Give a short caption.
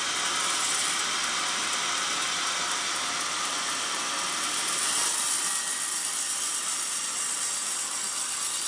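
Old sawmill band saw cutting through a coconut log fed past the blade on the log carriage.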